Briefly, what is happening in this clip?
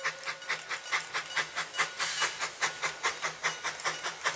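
Puffing Billy NA class narrow-gauge steam locomotive pulling away with a train.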